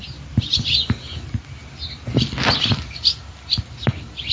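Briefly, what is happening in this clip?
Indesit EcoTime washing machine during its final rinse with the drum motor quiet: faint, irregular small ticks and knocks, with water settling in the drum.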